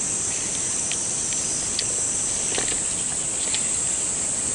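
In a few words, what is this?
insects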